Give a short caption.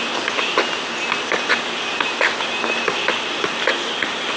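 Soccer ball being juggled.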